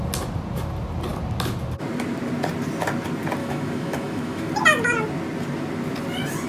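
Scissors snipping through the tape on a cardboard box, a few sharp clicks in the first two seconds. Just before five seconds in, a loud meow that wavers and falls steeply in pitch, with a fainter one a little later.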